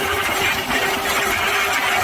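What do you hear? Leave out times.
Massey Ferguson 9500 Smart tractor engine running steadily under load as it drives a chain trencher cutting a trench through soil, with the trencher's chain and soil adding a gritty rattle.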